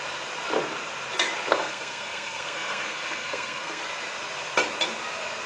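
Whole chicken and masala sizzling in a large aluminium pot, with a steady hiss and about five sharp knocks of a metal spatula against the pot as the chicken is turned.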